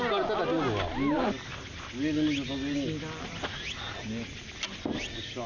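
People talking and laughing. There are two sharp clicks about four and a half seconds in.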